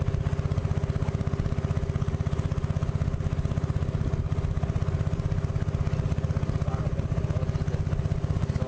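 A boat's motor running steadily: a low, even drone with a fast regular beat that cuts in suddenly just after the start and holds unchanged.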